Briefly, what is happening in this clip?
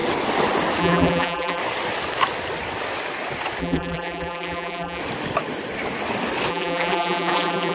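Small sea waves washing and splashing over shoreline rocks, the surf swelling and easing in surges, with wind buffeting the microphone. A few light clicks stand out over the wash.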